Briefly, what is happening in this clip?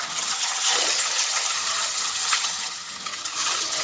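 Crumbled steamed colocasia-leaf (patrode) mixture sizzling in hot coconut oil and melted jaggery in an aluminium pan.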